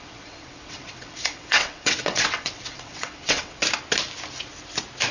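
A deck of divination cards being shuffled by hand: a string of irregular sharp card slaps and riffles that starts about one and a half seconds in.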